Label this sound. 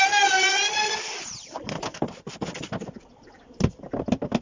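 router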